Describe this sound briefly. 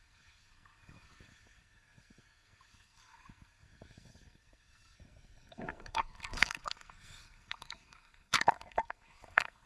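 Underwater pool sound from sea lions swimming close to the microphone: a faint steady background hum.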